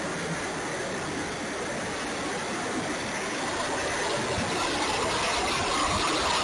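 Electric motor and propeller of an Opterra RC flying wing running in flight, heard through the onboard camera's microphone with rushing air noise. The sound grows louder near the end.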